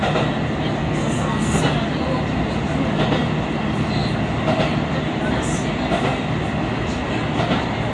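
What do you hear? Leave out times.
Diesel railcar running along the JR Takayama Main Line, heard from inside the car near the front: a steady engine hum and running noise, with wheels clicking over the rail joints now and then.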